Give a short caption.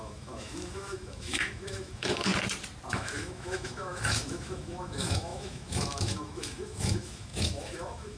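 Dressmaking shears cutting through folded layers of sheer fabric.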